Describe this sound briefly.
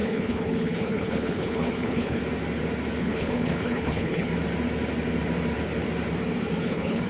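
JET VBS 400 vertical metal-cutting bandsaw switched on by a push button.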